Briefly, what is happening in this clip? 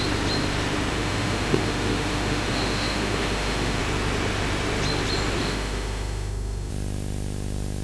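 Steady low hum and hiss of an old video-tape soundtrack, with a few faint, short high chirps.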